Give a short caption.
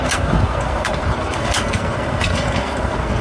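Tractor engine running steadily while it pulls a sensor-arm blade hoe through the soil between vines, with frequent sharp clicks and knocks over the engine drone.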